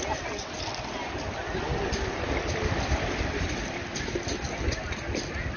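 Seaside ambience on a shingle beach: small waves washing on the pebbles under faint, distant chatter of beachgoers, with a light breeze rumbling on the microphone.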